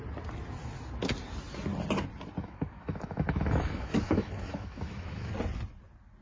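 Handling and rustling noise from someone getting into a car's driver's seat with a phone in hand, with several sharp clicks and knocks, the loudest about three and a half seconds in. It stops abruptly about five and a half seconds in.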